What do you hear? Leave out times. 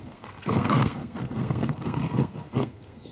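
Chickens clucking in short, scattered calls.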